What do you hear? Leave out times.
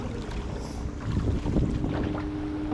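Wind buffeting the microphone and water sloshing around a sea kayak as the paddler climbs in and sits down, with scattered knocks and splashes.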